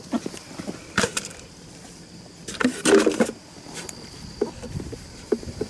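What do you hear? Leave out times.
Footsteps and the knocks and rustles of a plastic bucket being handled.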